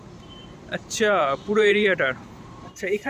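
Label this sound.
voice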